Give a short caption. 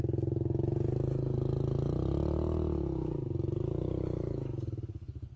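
A vehicle engine running steadily close by.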